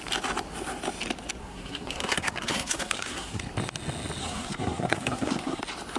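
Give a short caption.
Scattered clicks, knocks and rustling in a darkened hall, with some faint muffled murmuring.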